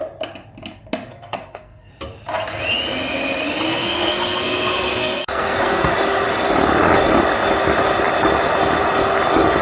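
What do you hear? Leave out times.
Electric hand mixer beating eggs and sugar in a stainless steel bowl to a fluffy foam. A few clicks come first.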